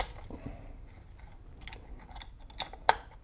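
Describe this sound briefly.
Scattered small metallic clicks and taps of needle-nose pliers working the coiled steel mainspring inside a Cheney phonograph motor's spring barrel, hooking the spring's inner end onto the arbor.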